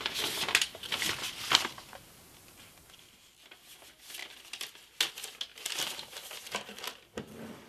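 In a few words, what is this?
paper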